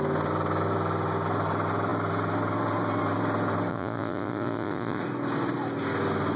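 Engine of the Grave Digger monster truck ride vehicle running steadily under way, a low, even engine note that eases off and turns rougher about four and a half seconds in.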